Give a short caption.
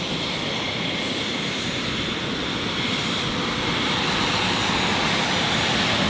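U.S. Air Force A-10 Thunderbolt II's twin TF34 turbofan engines whining steadily at taxi power, with a high steady whistle over the rush of the jet exhaust.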